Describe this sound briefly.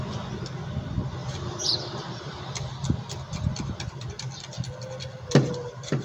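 Small clicks, scrapes and metal knocks from handling hermetic refrigerator compressors.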